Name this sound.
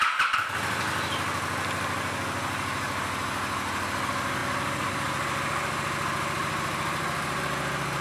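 motorcycle engine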